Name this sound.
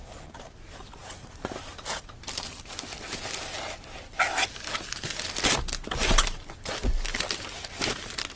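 packing paper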